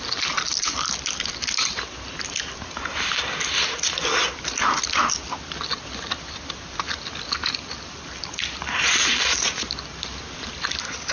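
Close-miked eating: a person biting and chewing food from a bowl of spicy noodle soup, with many small wet clicks and smacks. There are two longer hissing stretches, one around the middle and one near the end.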